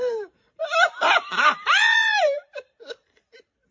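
A man laughing hard in high-pitched, wailing peals: a short falling whoop at the start, one long loud peal from about a second in, then a few short breathy snickers near the end.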